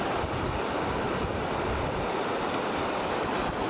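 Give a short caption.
Steady rushing of river rapids, water pouring over rocky shoals.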